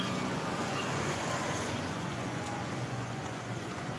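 Street ambience: steady traffic noise on a busy shopping street.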